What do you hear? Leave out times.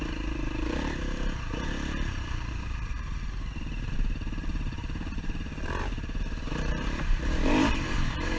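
Dirt bike engine running steadily on a rough forest trail, with wind rumble on the microphone and clattering from the bike over the ground.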